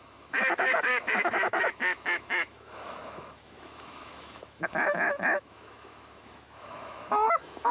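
Goose honks and clucks in three quick, loud runs, the last a regular string of about four calls a second.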